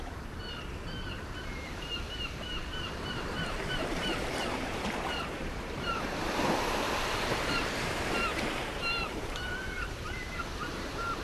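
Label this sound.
waves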